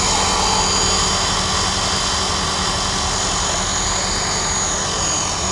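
450-size electric RC helicopter flying low, its motor and rotor head giving a steady high whine over the whirr of the spinning blades.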